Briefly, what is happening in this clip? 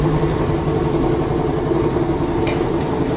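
Honda CD70's small single-cylinder four-stroke engine running steadily.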